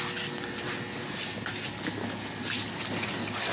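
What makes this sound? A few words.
footsteps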